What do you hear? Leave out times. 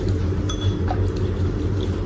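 Kitchen knife slicing mushrooms on a wooden cutting board: a series of short, irregular cutting strokes over a steady low hum.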